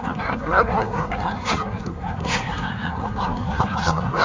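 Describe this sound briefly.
A flock of Canada geese on the water honking and calling continually, many voices overlapping.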